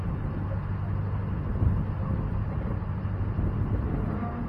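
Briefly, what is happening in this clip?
A pickup truck idling with a steady low hum while it backs slowly under a fifth-wheel trailer.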